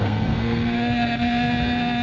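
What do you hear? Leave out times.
Triumph Speed Triple 1050's three-cylinder engine running at road speed, heard through heavy wind rush on the bike-mounted microphone.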